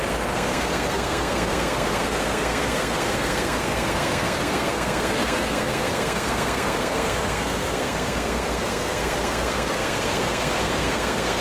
Yilan County, Taiwan - Sound of the waves
Sound of the waves
Zoom H6 MS+ Rode NT4